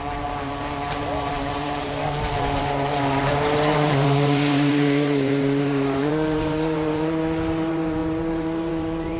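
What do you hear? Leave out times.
Radio-controlled speedboat's motor running at speed.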